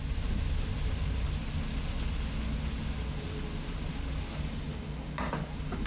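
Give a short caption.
Onion, mushrooms and crushed garlic sizzling in oil in a frying pan on high heat.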